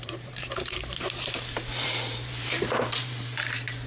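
Scattered light clicks and knocks of hands handling a telephone and its plug while the phone on the line is swapped over, over a steady low hum.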